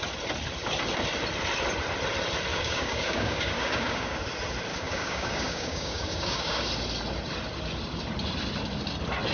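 Hitachi demolition excavators running while their attachments bite into a concrete building, with irregular crunches and clattering of breaking rubble over the steady engine rumble.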